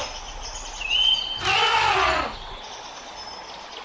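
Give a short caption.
Elephant trumpeting.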